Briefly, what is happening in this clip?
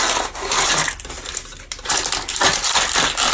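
Crinkling and tearing of a small cardboard snack box and its packaging being handled, its flap pulled open, in irregular rustling bursts.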